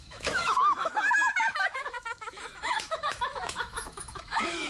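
Loud, high-pitched laughter that breaks out just after a water balloon bursts over a girl's head, with a single sharp snap at the very start.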